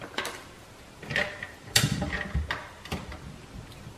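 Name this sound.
coax connector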